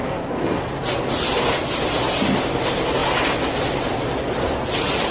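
Steady hiss of a big pot of rice and water boiling on a gas stove, with bursts of crisp rustling about a second in and again near the end, the later one from a plastic bag being handled.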